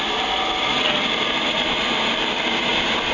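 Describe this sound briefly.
Steam locomotive at close range: a steady rush of steam and working noise that holds at an even level.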